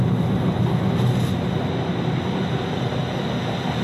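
Double-stack intermodal container train rolling past close by: a steady, loud rumble of well cars and their wheels running on the rails.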